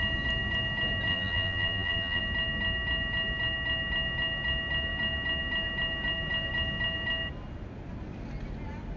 Den Haag, Nederlands - Red light signal
Bezuidenhoutseweg. A red light signal closes the crossroads when tramways pass. As there’s a lot of tramways, it’s closing a lot but shortly.